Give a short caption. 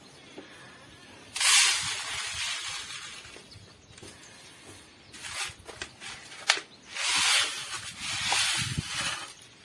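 Dry wheat seed poured from a plastic bag into a plastic bucket.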